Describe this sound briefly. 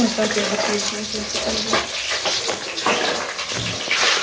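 Hot oil sizzling steadily as battered pieces of nurse shark deep-fry in a pot.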